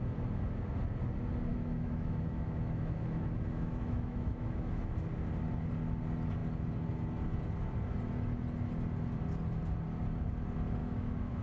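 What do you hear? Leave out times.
Rolls-Royce Trent XWB turbofans on an Airbus A350 spooling up for takeoff, heard inside the cabin.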